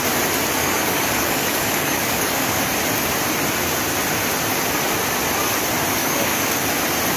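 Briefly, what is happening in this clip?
Heavy rain falling, a steady, even hiss with no breaks or single drops standing out.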